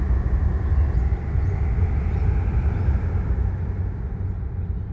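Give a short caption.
Steady low rumbling ambient noise with faint, short high chirps now and then.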